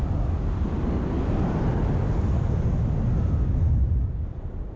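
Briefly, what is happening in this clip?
Wind buffeting the microphone: a loud, steady rushing noise, heaviest in the low end, that swells and eases a few times.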